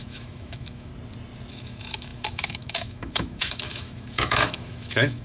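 Corrugated cardboard being cut by hand: a run of sharp, irregular clicks from about halfway through.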